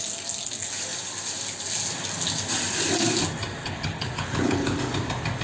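Water running from an outdoor wall tap in a steady hissing stream and splashing, with the low hum of the electric water pump motor that feeds the tap building up underneath. The hiss of the stream eases a little past halfway.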